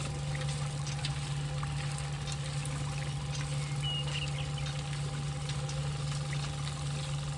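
Small motor of a miniature model engine running steadily with an even hum as it drives a tiny belt-driven machine.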